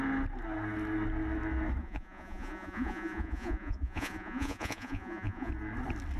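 Watercross racing snowmobile engine running hard, its pitch rising and falling repeatedly over a heavy low rumble, with sharp knocks scattered throughout.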